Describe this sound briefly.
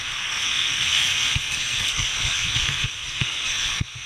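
Snowboard sliding and carving on groomed snow: a steady scraping hiss from the board that swells and fades with the turns, over a low wind rumble on the microphone.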